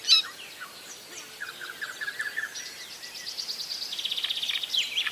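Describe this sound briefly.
Animal calls: quick rattling trains of high chirps that come again and again.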